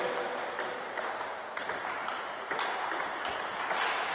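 Table tennis rally: the ball clicking sharply off the bats and the table, a run of clicks about every half second.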